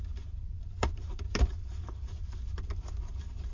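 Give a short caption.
Hands handling and fitting together small 3D puzzle pieces: scattered light clicks and taps with soft scraping, over a steady low hum.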